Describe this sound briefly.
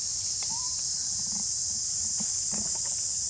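Steady, high-pitched drone of an insect chorus in tropical woodland, unbroken and even throughout.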